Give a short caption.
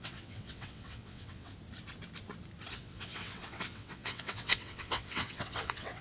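A wolf's paws crunching and rustling through dry fallen leaves.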